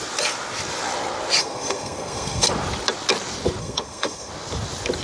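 Starlink Gen 2 cable plug being pushed into the end of the dish's mast: a series of short, sharp plastic clicks and knocks, most of them between about two and a half and four seconds in, as the connector clicks into place.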